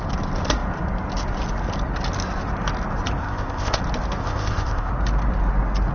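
Close-miked eating sounds: quiet chewing with scattered small crunchy clicks over a steady low hum. Near the end comes a louder run of crunching and rustling.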